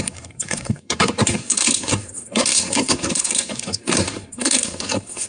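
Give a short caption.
Ratchet socket wrench with an 8 mm socket on extensions clicking in repeated bursts as its pawl ratchets on each back-swing, with metallic clinks between, while the glove box's last mounting bolts are tightened.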